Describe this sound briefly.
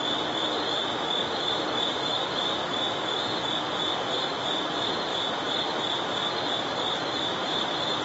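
Crickets chirping in a continuous chorus: a steady, high, finely pulsing trill that never lets up.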